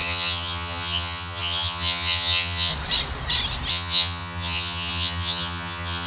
Mitchelton, Brisbane. Down by the Creekbed.
Late afternoon, bird calls, running creek water, cars in nearby street.